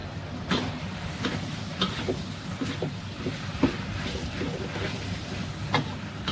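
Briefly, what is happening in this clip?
Beef and vegetables sizzling in a steel wok, with a metal spatula scraping and clanking against the wok as it stir-fries.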